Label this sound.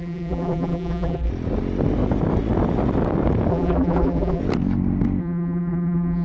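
motorcycle engine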